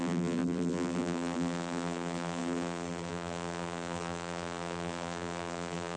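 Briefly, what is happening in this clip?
Heavy rain falling steadily on a forest.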